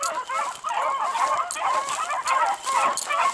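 A pack of beagles baying together in full cry on a track, many voices overlapping without a break.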